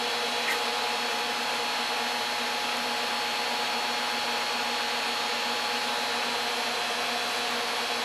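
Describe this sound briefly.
A 10 kW resonant-lock induction heater running steadily as it heats an iron billet: an even whirring hum with several steady tones that stays unchanged throughout.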